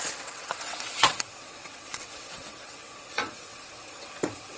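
A few faint clicks and knocks from kitchen utensils being handled at the stove, the sharpest about a second in, with a brief rustle at the start.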